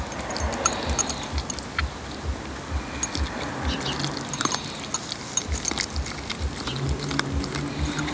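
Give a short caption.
A cane corso puppy chewing and licking raw chicken: wet mouth sounds with many irregular clicks of teeth.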